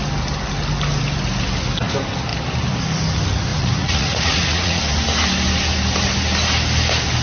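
Chopped onion and red chili sizzling in hot oil in a frying pan, the sizzle growing louder about halfway through. A few sharp clicks of the utensil against the pan come near the end, over a low steady hum.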